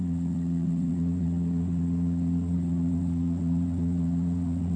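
Diesel engine of a small dump truck running steadily, its pitch holding even, as the truck crawls over a rutted, muddy dirt road laden with oil palm fruit.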